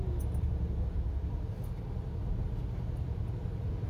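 Steady low rumble inside a car's cabin while driving in strong dust-storm wind: road noise from the tyres and wind buffeting the body.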